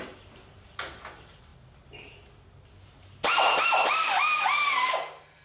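Handheld pneumatic wrench, fed by an air hose, run for about two seconds on a bolt of an Allis-Chalmers 310 garden tractor being dismantled, starting about three seconds in. Its whine dips and recovers in pitch about five times as it works. A few clicks and knocks from the tool being fitted come before it.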